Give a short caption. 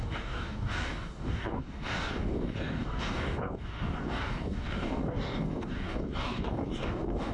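Continuous low rumble of wind and movement on a body-worn camera's microphone as the wearer runs on artificial turf.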